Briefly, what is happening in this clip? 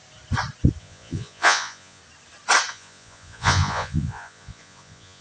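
Long-pole sickle (egrek) cutting fronds high in a tall oil palm: a string of irregular dull thuds and several sharp cracks.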